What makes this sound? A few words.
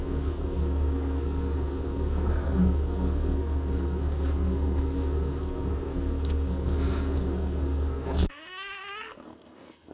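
cat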